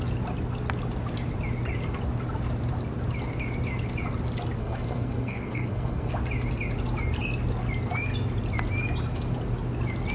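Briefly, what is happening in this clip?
Steady trickling of water.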